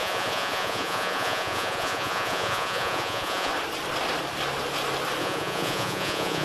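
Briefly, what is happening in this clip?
Steady roadside traffic noise.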